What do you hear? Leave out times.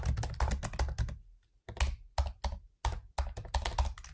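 Typing on a computer keyboard.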